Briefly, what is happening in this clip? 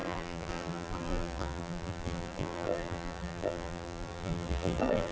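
Grated fresh mozzarella being sprinkled by hand from a plate over a casserole: faint rustling.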